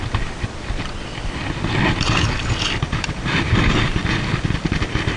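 Soft rustling and light knocks from hands handling a fish, a rod and a baitcasting reel in an aluminium jon boat, with one sharp click near the end.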